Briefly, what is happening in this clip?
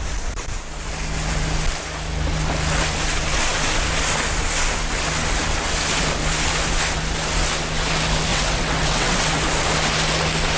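Small motorboat's engine running steadily under way, with water rushing past the hull and heavy wind noise on the microphone.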